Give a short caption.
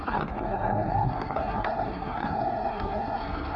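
A low steady hum while stopped.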